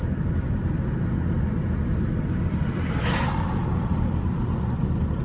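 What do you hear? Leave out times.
Steady car road noise heard from inside the cabin: engine and tyres making a low rumble with a constant low hum.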